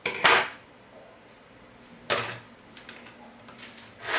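Hands handling the hookup wires and brushing over the plastic Lite Brite case: three short rustling swishes, the loudest just after the start, one about two seconds in, and a longer one near the end.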